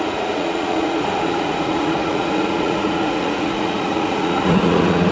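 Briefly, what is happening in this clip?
Small bench-mounted jet engine spinning, a steady loud rushing noise with a high whine.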